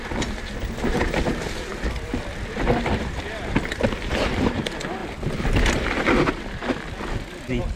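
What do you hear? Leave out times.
Riding noise from an Orange P7 steel hardtail mountain bike descending a dirt forest trail: tyres rolling over dirt and roots, with constant rattles and knocks from the bike and a low wind rumble on the microphone.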